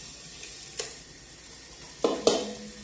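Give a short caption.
Chicken pieces frying in hot lard in a pan: a soft, steady sizzle broken by several sharp knocks and clatters as pieces go into the pan.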